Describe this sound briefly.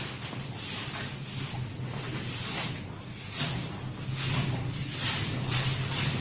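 Soft grass broom sweeping a tiled floor.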